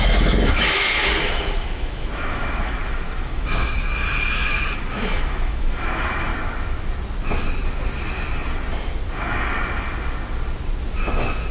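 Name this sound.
snoring person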